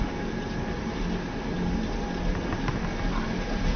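Mountain train descending: a steady low rumble of the carriage running along the track, with a few faint clicks after the middle.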